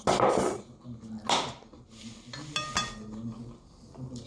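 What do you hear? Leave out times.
A metal fork scraping and knocking against a ceramic plate as food is picked up.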